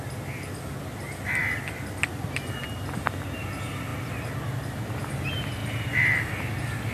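A distant diesel passenger train approaching: a steady low rumble that slowly grows louder, with a bird cawing a few times and faint chirps over it.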